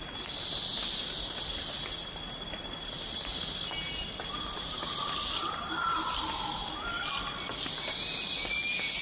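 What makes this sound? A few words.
rainforest ambience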